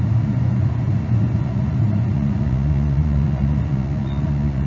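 Steady low background hum with a couple of faint held low tones, unchanging throughout, and nothing else.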